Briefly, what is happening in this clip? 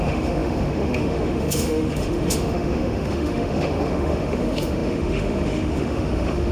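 A person chewing a mouthful of boiled sweet corn.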